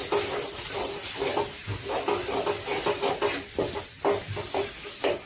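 Wooden spatula stirring and scraping thick masala paste around a metal kadai in repeated strokes, about two a second, over a steady sizzle of the masala frying in oil.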